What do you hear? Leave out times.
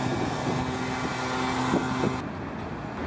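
Vehicle engine running steadily while driving, heard from inside the cab as a low hum under road noise.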